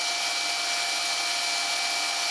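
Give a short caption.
Jet pump's electric motor running steadily with a constant whine, still pumping because its pressure switch has not yet cut it off.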